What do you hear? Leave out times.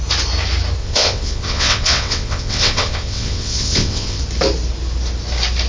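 Raccoon pelt being pulled down over a wooden fur stretcher board.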